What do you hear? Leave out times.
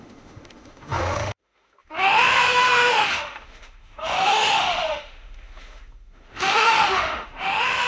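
Repeated loud animal calls, each a short cry that rises and falls in pitch.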